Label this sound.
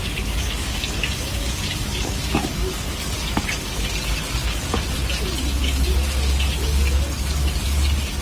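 frying oil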